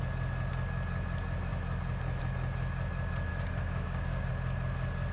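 A steady low mechanical hum, like an idling engine, with a thin high whine held over it.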